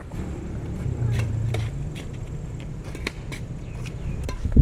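Badminton being played on a concrete court: racket strings striking the shuttlecock and shoes scuffing, heard as several sharp clicks at irregular intervals, the loudest near the end.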